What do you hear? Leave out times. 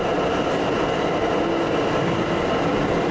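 R160 subway train running at speed through a tunnel, heard from inside the car: steady wheel and track noise under the whine of the propulsion.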